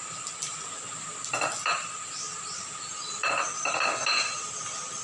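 Aluminium foil crinkling and crackling as hands unwrap it, in a short burst about one and a half seconds in and a longer, louder run between about three and a half and four and a half seconds in.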